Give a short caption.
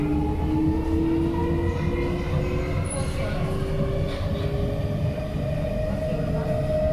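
C151C MRT train's traction motors whining, the tone rising steadily in pitch as the train gathers speed, over the low rumble of the car running on the track.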